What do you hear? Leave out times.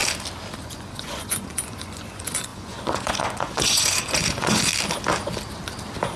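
A teething Maltese puppy chewing and biting a knit plush elephant toy.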